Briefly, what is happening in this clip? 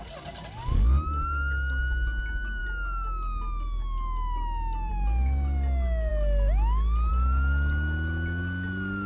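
Police car siren wailing: each wail rises quickly, holds briefly.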